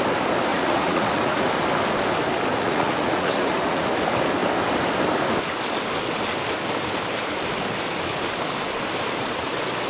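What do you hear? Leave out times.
Steady rush of river water tumbling over rocky rapids.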